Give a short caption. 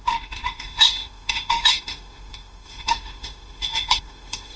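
Light clicks and metallic clinks of small metal parts being handled.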